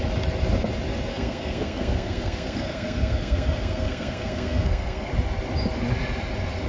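Steady low mechanical rumble with a faint constant hum and a few light ticks.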